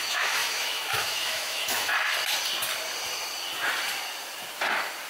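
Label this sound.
footsteps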